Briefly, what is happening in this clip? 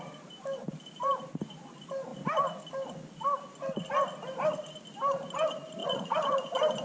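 Beagle hounds baying on a cottontail rabbit that has holed up in a wood pile: a steady run of short barks and bays, one after another with little pause.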